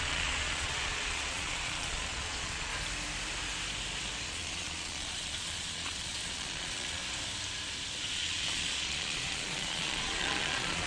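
Chicken deep-frying in a wok of hot oil: a steady sizzle over a low rumble.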